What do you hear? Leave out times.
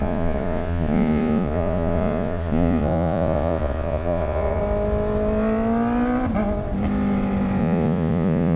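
Honda CB650R's inline-four engine pulling hard through the gears while riding.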